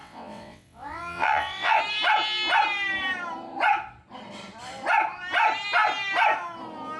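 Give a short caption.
Two cats in a face-off yowling at each other in long, wavering, rising-and-falling calls.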